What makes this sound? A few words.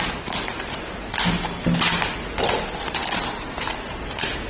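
paper rustling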